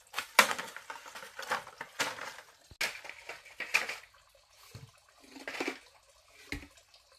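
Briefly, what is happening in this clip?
Machete chopping and trimming green bamboo poles: about twenty sharp knocks at irregular intervals, some with a brief ring after the strike.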